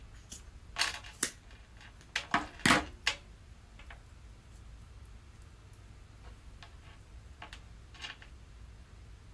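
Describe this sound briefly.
Small clicks and snips of a plastic pom-pom maker and scissors being handled while wool is wound and cut.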